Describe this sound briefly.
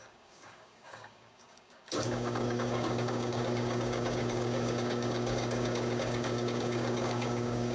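Drill press running steadily with a constant motor hum and fine rattle while a number 44 bit drills out the screw holes in a knife's pocket clip.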